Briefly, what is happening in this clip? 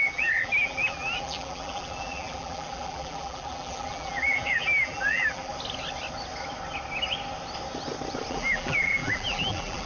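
Birds chirping in three short bursts of quick rising and falling notes, over a steady faint background hum.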